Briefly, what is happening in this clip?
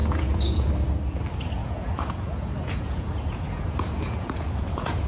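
Tennis ball struck by rackets and bouncing on a hard court: a series of sharp pops.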